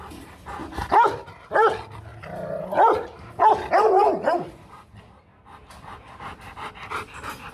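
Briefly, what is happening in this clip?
Rottweiler barking: deep, aggressive threat barks in several loud bouts.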